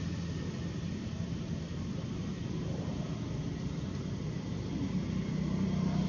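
A steady engine-like rumble with a haze of noise over it, getting a little louder near the end.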